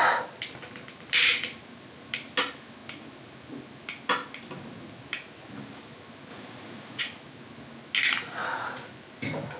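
A series of irregular sharp clicks and snaps, the loudest about a second in, with another strong snap about seven and a half seconds in that trails off in a brief hiss.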